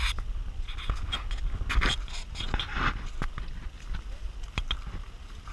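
Footsteps crunching on dry fallen leaves and brushing through dry reeds along a trail: irregular crunches, snaps and rustles, with a steady low rumble underneath.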